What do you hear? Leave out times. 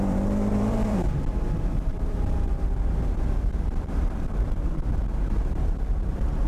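Supercharged BMW M3 engine and exhaust heard from inside the cabin under way.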